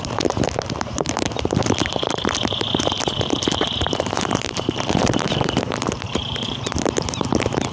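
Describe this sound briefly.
Rain falling on open wet ground, with many irregular ticks and taps.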